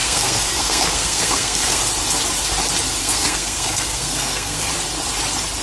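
A bhatura deep-frying in hot oil in a steel pot: a steady sizzle with fine crackling from the oil bubbling around the puffed dough, easing slightly toward the end.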